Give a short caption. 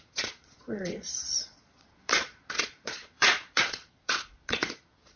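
A tarot deck being shuffled by hand.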